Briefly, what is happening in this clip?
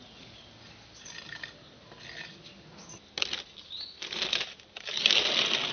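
Metal baking tray clinking and scraping across the floor of a wood-fired brick oven as it is pushed in by hand, with a louder, longer scrape late on. A few short bird chirps.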